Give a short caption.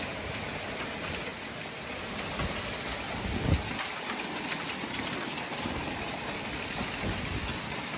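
Heavy wind-driven rain and hail pelting down in a severe storm: a dense, steady hiss with scattered sharp ticks of hailstones striking. A few low thumps break through.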